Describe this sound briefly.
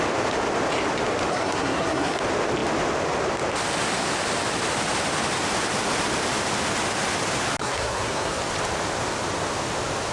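Rushing water of a mountain creek and waterfall, a steady wash of noise whose level changes abruptly a few times, with a few faint ticks.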